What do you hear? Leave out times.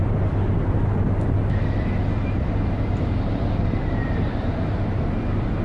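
Steady low hum of an ocean liner's machinery and ventilation on the open deck, under a wash of outdoor wind noise.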